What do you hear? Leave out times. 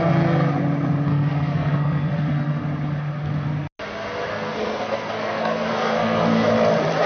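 Race car engine running hard, its pitch climbing steadily through the gears.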